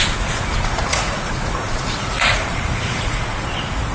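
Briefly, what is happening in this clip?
Feral pigeons cooing softly.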